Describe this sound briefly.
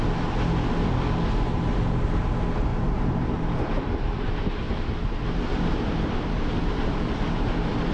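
Motorboat under way at speed: the engine runs with a steady hum, under the rush of water along the hull and wind on the microphone.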